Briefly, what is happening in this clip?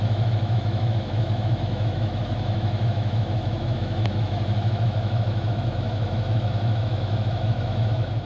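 A 1968 Ford Mustang's 289 cubic inch V8 with a four-barrel carburettor running.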